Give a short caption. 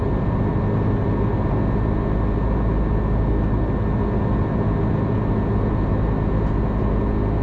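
Steady cabin noise of an Airbus A330-300 in flight: a constant drone of jet engines and rushing air, with a few faint steady tones running through it.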